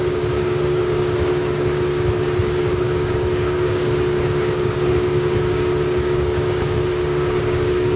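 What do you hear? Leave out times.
Yamaha 40 hp two-stroke outboard motor running steadily at constant throttle while the boat cruises: a loud, even drone holding one pitch.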